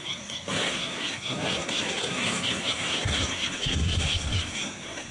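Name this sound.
animal chirping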